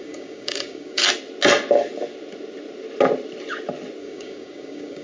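Chef's knife cutting through a peeled sweet potato and knocking down onto a bamboo cutting board: about four short, sharp knocks, the loudest about one and a half seconds in and another about three seconds in.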